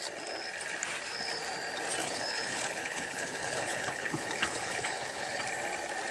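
Porcupine rattling its raised quills while a leopard paws at it: dry, irregular clicking and rattling over a steady background hum.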